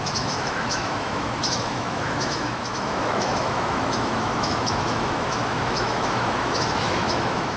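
Short high-pitched chirps, irregularly spaced at about one or two a second, over a steady hiss.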